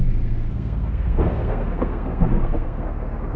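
Low rumble of thunder with a faint rain-like hiss, swelling a few times.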